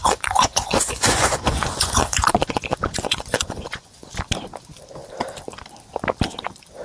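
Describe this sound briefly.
Close-miked chewing and crunching of spicy stir-fried chicken and fresh leaf wraps: wet, crisp crunches and mouth clicks.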